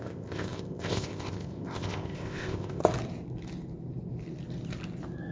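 Plastic polythene bag crinkling and paper rustling under hands pressing and handling a wet sheet of paper on it, with one sharp click about two and a half seconds in.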